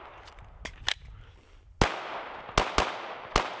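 Pistol shots fired as single rounds: two quieter cracks about a second in, then four loud shots, irregularly spaced, from two seconds on, each trailing off briefly.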